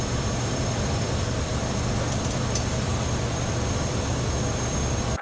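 Cessna 208 Caravan's PT6 turboprop running at ground idle, heard inside the cockpit: a steady low drone with a thin high whine on top. It cuts off suddenly near the end.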